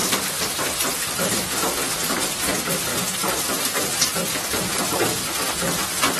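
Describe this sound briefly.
Steady rain falling, a soft even hiss with scattered sharp raindrop taps.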